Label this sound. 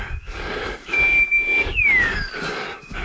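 footsteps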